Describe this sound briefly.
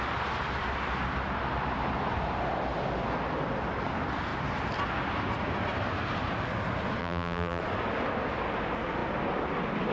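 Jet noise from a Boeing 737-800's two CFM56-7B turbofans as the airliner flies in on landing approach and rolls out on the runway: a steady, continuous roar.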